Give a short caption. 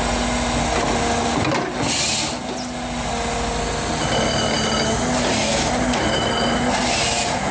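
John Deere 1270G wheeled harvester running, its diesel engine and hydraulics giving a steady drone as the crane boom and harvester head are worked. Several short bursts of hissing come through.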